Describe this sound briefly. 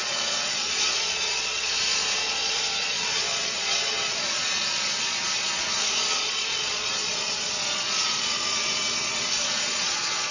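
Parkside PTK 2000 D3 table saw ripping a long board lengthwise: the blade cutting wood with a loud, steady noise while the motor note wavers as the board is fed.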